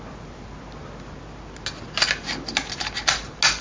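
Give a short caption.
Plastic parts of a lens-style camera and its clip-on holder attachment being handled and fitted together.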